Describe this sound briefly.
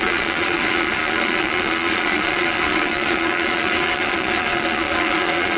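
Steady machinery hum with a whir and a few constant tones, unchanging.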